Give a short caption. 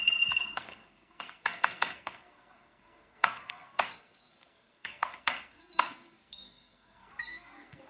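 Computer keyboard typing.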